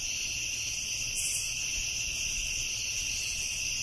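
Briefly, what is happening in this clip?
Steady high-pitched chorus of night insects, several pitches sounding together without a break.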